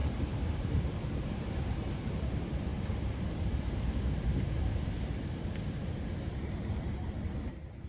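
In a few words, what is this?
airport apron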